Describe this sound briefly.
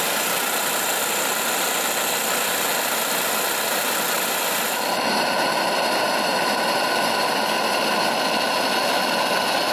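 Small brass twin-cylinder high-speed model marine steam engine running fast on wet steam: a rapid, even mechanical clatter with a steady hiss of steam escaping from the untightened gland around the piston valve.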